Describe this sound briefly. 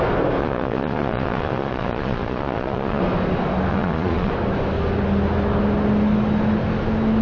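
A Japan Airlines Boeing 767-300ER's twin General Electric CF6 turbofans at takeoff thrust.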